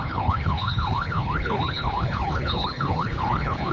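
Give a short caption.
A siren with a fast, repeating up-and-down warble, sounding steadily over street and crowd noise.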